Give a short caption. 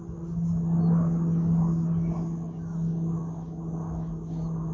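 Military aircraft droning in flight at a distance: a steady low hum that swells and eases, over a rushing rumble.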